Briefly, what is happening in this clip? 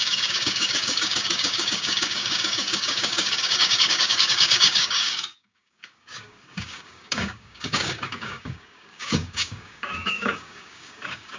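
Homemade motor-driven saw built from car parts cutting through clamped softwood beams.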